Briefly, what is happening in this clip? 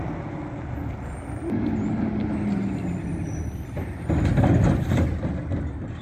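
Mack LEU front-load garbage truck's diesel engine running as the truck drives and pulls up, its pitch rising and falling as it speeds up and slows.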